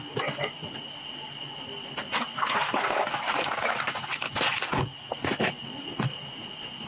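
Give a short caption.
Plastic drink bottles and boxed drinks being set down and shuffled on mini refrigerator shelves and door bins: clusters of plastic knocks, taps and crinkling, in several short spells with pauses between.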